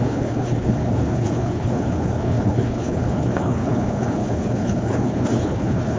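Pen drawing lines on a paper pad: short, irregular scratchy strokes over a steady low hum.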